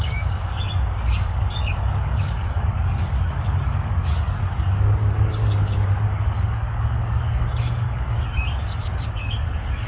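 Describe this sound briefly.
Birds chirping in short, repeated clusters over a steady rushing noise and a low rumble.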